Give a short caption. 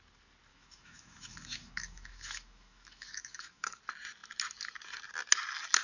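Small cardboard box being handled and opened.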